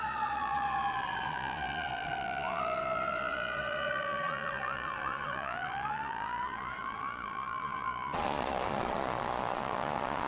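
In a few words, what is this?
siren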